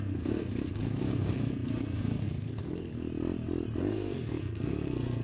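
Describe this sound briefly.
Pit bike's YX 140 cc single-cylinder four-stroke engine, revved up and down continually while riding off-road, with the bike rattling over rocky ground.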